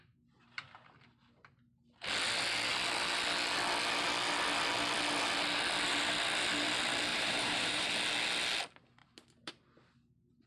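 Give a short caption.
Power ratchet spinning out the bolts of a car's under-engine splash shield in three runs.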